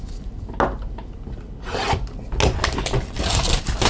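Plastic wrapping crinkling and tearing as a box of football cards is opened by hand, with a sharp tick about a second in and another a little past halfway.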